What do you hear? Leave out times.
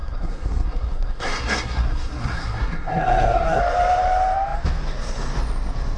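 Car horns over the steady rumble of a vehicle's engine and road noise.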